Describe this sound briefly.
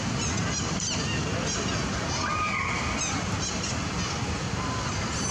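Outdoor background.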